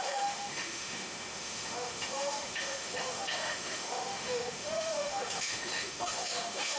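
Food sizzling in a frying pan on a gas burner while a spatula stirs and scrapes it. Near the end comes a quick run of sharp, louder scrapes and knocks of the spatula against the pan.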